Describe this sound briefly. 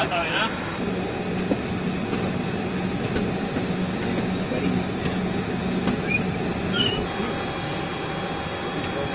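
Jet aircraft noise.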